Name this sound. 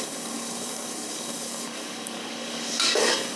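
frying food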